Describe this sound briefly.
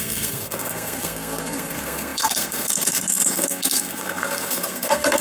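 Dry paintbrush bristles scrubbing dust off the inside of a vintage stereo amplifier's chassis and transformer cases, in short scratchy strokes with sharp clicks.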